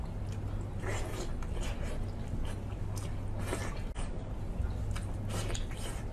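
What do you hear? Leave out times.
Close-up eating sounds: sticky, sauce-covered braised meat on the bone torn apart by gloved hands and bitten and chewed.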